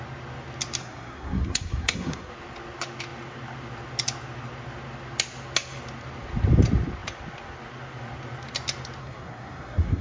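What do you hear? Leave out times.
A torque wrench ratcheting and clicking on bolts being tightened to 15 ft-lb. Scattered sharp metal clicks, some in quick runs, with a few dull low thumps.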